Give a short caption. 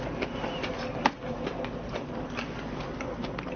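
A person chewing braised pig's trotters (jokbal) close to the microphone, with many small wet smacks and clicks, over a steady low hum.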